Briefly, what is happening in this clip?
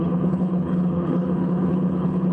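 DJI Phantom quadcopter's four motors and propellers buzzing steadily in flight, heard from the camera mounted on the drone itself: a steady hum with a strong low tone and a row of overtones.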